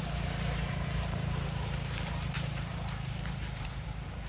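Macaque eating a piece of soft fruit: faint chewing and smacking with scattered small ticks and a sharper click about two and a half seconds in and another at the end, over a steady low hum.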